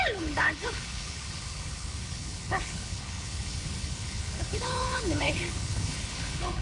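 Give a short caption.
A woman speaking in short phrases with pauses between them, over a steady low rumbling background noise.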